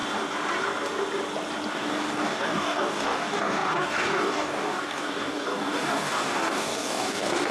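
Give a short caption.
Low room tone.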